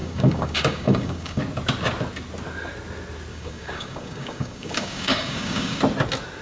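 Scattered hard plastic clicks and knocks as a BMW X5 E70 tailgate tail light assembly is worked free of the tailgate by hand, the sharpest knock about four and a half seconds in.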